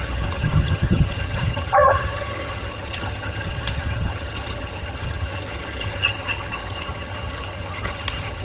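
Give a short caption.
Hunting hounds baying in thick brush on a wild boar hunt.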